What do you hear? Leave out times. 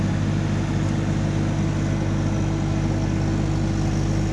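Diesel engine of a compact earthmoving machine running at a steady speed.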